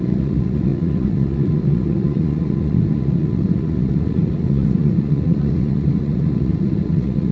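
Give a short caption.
Steady cabin noise inside an Airbus A321 taxiing: a low, even rumble from its CFM56 engines at idle, with a faint steady hum over it.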